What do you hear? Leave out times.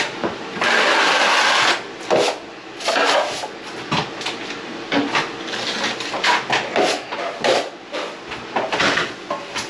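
Drywall knife scraping hot mud (setting-type joint compound) off the edge of a mud pan and spreading it over a ceiling crack: a run of short scrapes and clacks.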